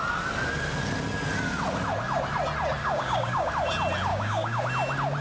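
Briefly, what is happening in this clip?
Emergency vehicle siren: a wail rising in pitch and holding.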